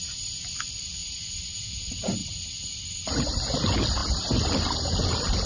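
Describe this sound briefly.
Kayak on the water: low wind rumble on the microphone with a steady high hiss and a few faint ticks.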